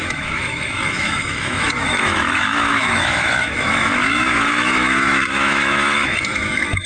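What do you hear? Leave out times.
Honda TRX450R quad's single-cylinder four-stroke engine running hard at full throttle, its pitch climbing again and again as it pulls through the gears, easing off briefly a few times between pulls.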